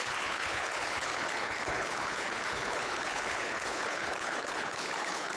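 Audience applause, many people clapping together; it starts suddenly and holds steady throughout.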